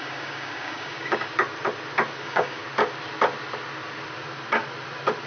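Small toy figure tapped against a hard surface by hand, as if walking: about ten light knocks, two to three a second, the loudest about four and a half seconds in.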